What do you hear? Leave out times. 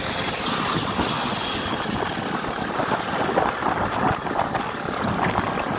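Wind buffeting the microphone over the steady running noise of a scooter being ridden along the road.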